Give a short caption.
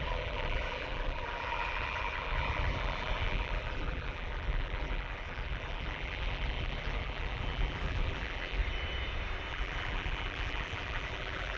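Airbus A330-200's Rolls-Royce Trent 772B turbofan engines running at taxi power as the airliner taxis and turns to line up, a steady jet whine over a low rumble.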